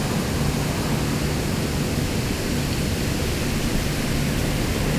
Into the Mettray prison, where children were sequestrated in the past, this is the sound of the chapel. It's not a very good sound as the bell is very enclosed into the tower, but it's important to know that it was the exact sound that children convicts were hearing.